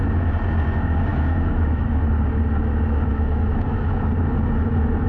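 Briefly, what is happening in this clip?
Factory Stock dirt-track race car's engine running hard at racing speed, heard from inside the cockpit. Its pitch rises and falls as the throttle goes on and off around the oval.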